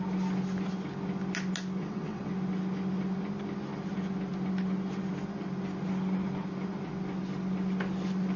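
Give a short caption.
Hands handling a plastic over-ear gaming headset: faint rubbing and light clicks.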